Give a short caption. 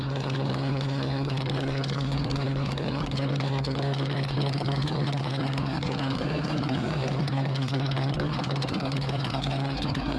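Carbureted V8 engine on an engine stand running steadily at a raised, constant speed through open headers while its new camshaft is broken in.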